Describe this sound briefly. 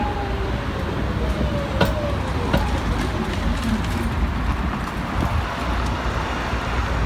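Steady rumble of city traffic and a tram approaching on its track.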